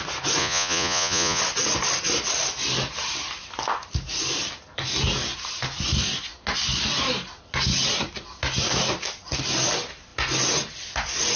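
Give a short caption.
Hands smoothing the protective release paper flat over the adhesive diamond-painting canvas.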